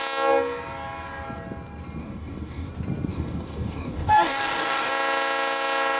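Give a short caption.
Diesel locomotive's multi-chime air horn blowing a grade-crossing signal.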